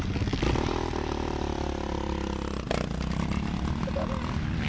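Several motocross dirt-bike engines running, one idling steadily through the first half, with a short sharp crack about three seconds in.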